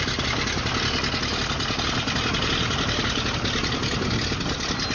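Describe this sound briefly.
Vintage biplane's piston engine running steadily, its propeller turning, as the plane moves across the grass field.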